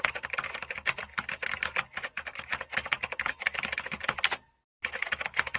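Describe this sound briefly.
Typing on a mechanical keyboard: a rapid, unbroken stream of key clicks.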